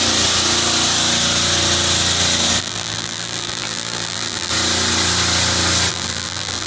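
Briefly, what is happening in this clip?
Refrigeration compressor rack running: a loud, steady machine drone of hum and hiss.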